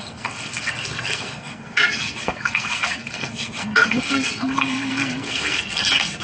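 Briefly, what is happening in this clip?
Liquid sloshing in a metal cooking pot as milk is being heated, with a few sharp clinks of metal utensils.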